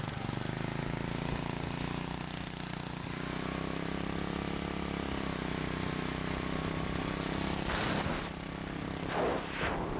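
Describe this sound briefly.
Small single-cylinder engine of a motorized go-bike running at riding speed, its note rising and falling a little, with wind noise over the microphone.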